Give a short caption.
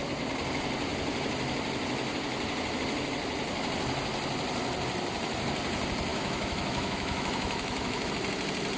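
Richpeace multi-head computerized quilting machine running, its row of needle heads stitching steadily at speed.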